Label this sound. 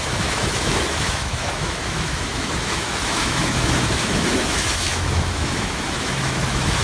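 waves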